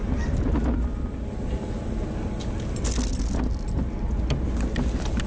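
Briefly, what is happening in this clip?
A steady low rumble overlaid with many sharp clicks and knocks: climbing rope hardware and pine branches rubbing and knocking as a tree climber lowers himself on his climbing line.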